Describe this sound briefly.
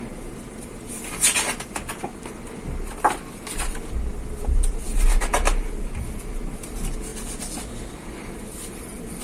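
A hardcover picture book being opened and its stiff pages turned by hand: quiet paper rustling with a few sharp taps.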